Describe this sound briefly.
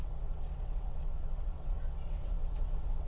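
Alexander Dennis bus engine running as the bus drives, heard from inside the passenger cabin: a steady low drone with road noise and a few faint ticks.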